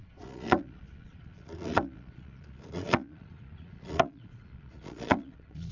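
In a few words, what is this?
chopping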